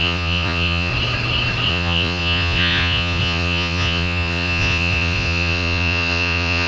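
Insects chirping in a documentary's natural ambience: a high, rapidly pulsing chirp that smooths into a continuous trill about halfway through, over a faint steady low hum.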